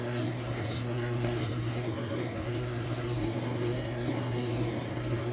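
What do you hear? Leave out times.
Crickets trilling in one steady, unbroken high-pitched chorus, over a low steady hum.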